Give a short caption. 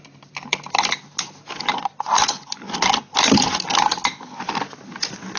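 Irregular clicks, knocks and clatter of wooden toy train pieces and wooden track being handled and pushed by hand.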